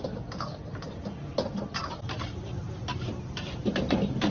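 A metal spatula clanging and scraping in a wok, with irregular sharp clanks over a steady sizzle of stir-frying.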